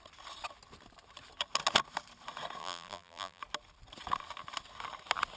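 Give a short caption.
Eggs frying in a pan on a small camping stove, crackling, mixed with irregular knocks and clatter of handling on the wooden boat.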